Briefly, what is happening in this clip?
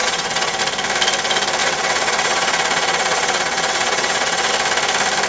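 Film projector running, a steady mechanical whirr and clatter with no change throughout.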